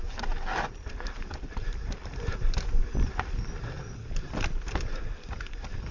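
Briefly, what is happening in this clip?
Propain Ekano 2 CF e-mountain bike rattling and knocking as it descends a rough trail: tyres on stones and roots, with chain and frame clattering over a low rumble.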